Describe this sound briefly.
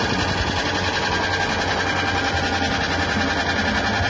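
A belt-driven soybean grinding machine running steadily with an even, fast mechanical rhythm as it grinds soaked soybeans into mash.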